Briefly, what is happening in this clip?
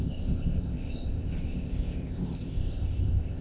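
Steady low rushing outdoor noise of wind and flowing river water.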